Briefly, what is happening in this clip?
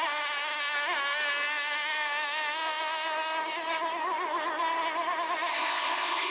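Two-stroke gas engine of an RC hydroplane running at speed on the water: a continuous high buzzing whose pitch wavers up and down with the throttle. It is a new engine on its break-in run, held mostly at part throttle with short bursts of more power.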